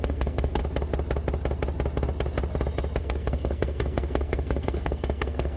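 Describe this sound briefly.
Rail speeder's small engine running steadily as it travels along the track, a fast even putter of firing strokes with no change in speed.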